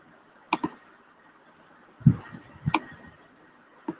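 Computer pointer clicks: a quick double click about three-quarters of a second in, another just before three seconds and a single click near the end. A dull, deeper thump just after two seconds is the loudest sound.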